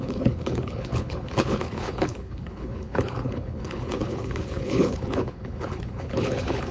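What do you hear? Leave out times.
Paper microwave popcorn bag crinkling as its sealed top is pulled open by hand.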